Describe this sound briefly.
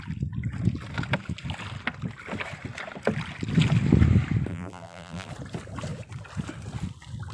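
Wind buffeting the microphone over sea water lapping at a small outrigger boat's hull.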